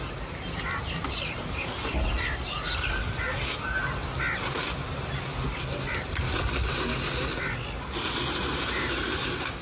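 Birds give short calls at intervals, with a few sharp knocks and clicks as a wire basket and crates are handled.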